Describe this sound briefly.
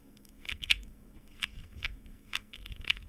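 Keystrokes on a Mekanisk Klippe T mechanical keyboard in a gummy O-ring mount with an aluminium plate and lubed NovelKeys Cream switches. After a quiet start, keys are pressed in scattered strokes and short runs.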